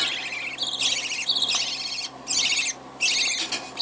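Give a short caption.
Budgerigars chirping.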